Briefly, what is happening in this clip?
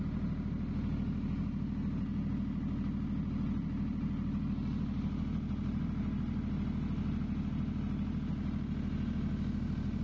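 Millat 25 kW diesel generator set running steadily, a constant loud, low engine drone.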